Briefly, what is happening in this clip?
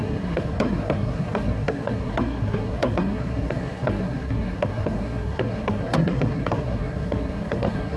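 Fireworks display.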